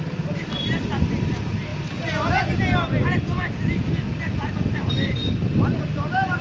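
Slow-moving road traffic: motorcycle and car engines running at low speed in a steady rumble, with scattered voices from people in the street.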